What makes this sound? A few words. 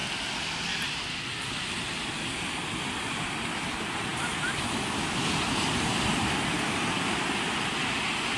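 surf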